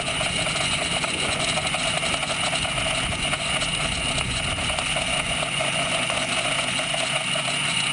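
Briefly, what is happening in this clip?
Tricopter's three motors and propellers running in flight, heard up close through the craft's own onboard camera.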